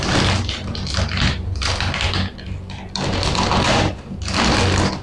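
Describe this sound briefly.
Plastic mailer bag crinkling and rustling in irregular bursts as it is handled and pulled open.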